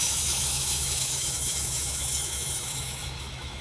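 Water rushing through the copper water main as it is turned back on and repressurized: a steady hiss over a low rumble, the upper part of the hiss easing a little about three seconds in.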